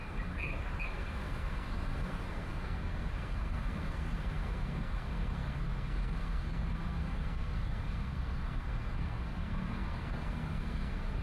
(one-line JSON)
{"title": "成功光影公園, Zhubei City - in the Park", "date": "2017-05-07 13:32:00", "description": "construction sound, Traffic sound, sound of the birds", "latitude": "24.82", "longitude": "121.03", "altitude": "35", "timezone": "Asia/Taipei"}